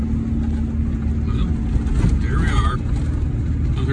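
Steady low rumble of a vehicle driving on a snow-covered road, heard from inside the cab, with a brief voice-like sound about halfway through.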